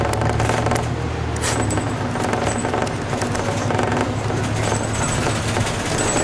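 City bus engine running, heard from inside the cabin at the front; its low note drops about one and a half seconds in as the bus eases off.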